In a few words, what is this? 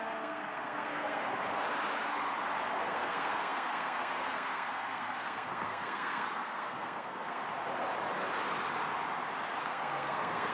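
road traffic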